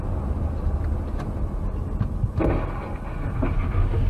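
Low road and engine rumble of a car driving on a winter highway, heard from inside the car. A few short knocks and one sharp, loud thud come about halfway through.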